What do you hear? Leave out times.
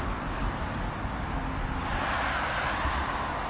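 Road traffic going by, with a steady low rumble.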